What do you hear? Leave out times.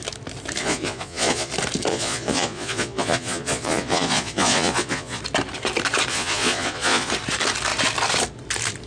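Cellophane shrink-wrap being torn and crumpled off a sealed trading-card box: a dense run of irregular crackles.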